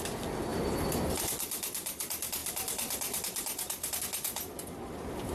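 Wooden ratchet rattle (matraca), the clapper sounded in Holy Week processions in place of bells, cranked in one rapid run of sharp clacks. There are about ten clacks a second for about three seconds, starting about a second in.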